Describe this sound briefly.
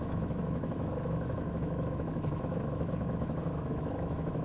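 A small outboard motor on a dinghy, heard from aboard, running steadily at an even throttle.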